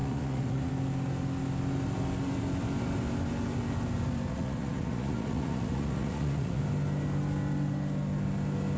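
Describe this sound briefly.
Yamaha 250 V6 outboard motor accelerating the boat from low speed.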